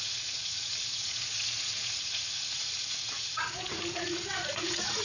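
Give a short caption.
Tuna pieces frying in hot oil in a metal pan: a steady sizzle, with a few light clicks of a metal spatula against the pan as the fish is turned.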